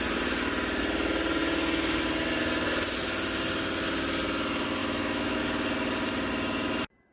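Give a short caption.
Gravity-feed paint spray gun hissing in repeated passes as clear coat is sprayed onto a car fender, over the steady hum of a running air compressor.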